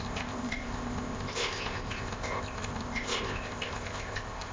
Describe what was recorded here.
Art sonor. Sound art. Arte Sonoro.